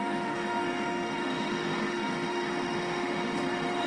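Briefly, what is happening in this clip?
Helicopter in flight heard from inside the cabin: a steady turbine whine of several tones over dense engine and rotor noise.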